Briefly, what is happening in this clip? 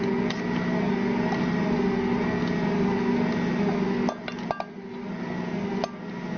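Assistent Original stand mixer running.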